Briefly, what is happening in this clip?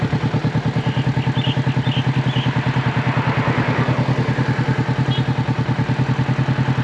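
Motorcycle engine running at a steady speed.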